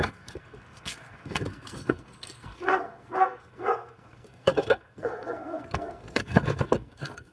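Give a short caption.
Flat concrete roof tiles clacking and scraping against each other as they are picked up, stacked and set down, in quick clusters of sharp knocks, some with a short ringing tone.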